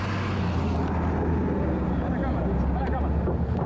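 Steady low hum of a motor vehicle engine and road noise heard inside a car's cabin, with faint voices; the hum drops away shortly before the end.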